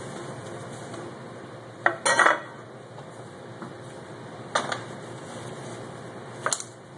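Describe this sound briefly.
Ceramic dinner plate and kitchen utensils clattering and knocking on a wooden cutting board.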